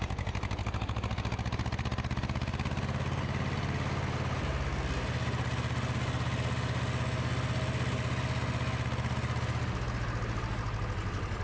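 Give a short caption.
Farm tractor engine running steadily under way, heard close from the driver's seat.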